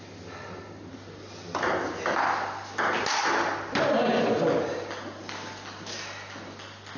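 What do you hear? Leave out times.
Table tennis rallies: the ball clicking in quick series off the paddles and the table, in two long bursts of play with pauses between points.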